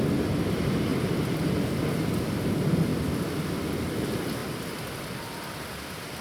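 Rolling thunder from a thunderstorm rumbles for about five seconds and then fades away, over the steady hiss of rain.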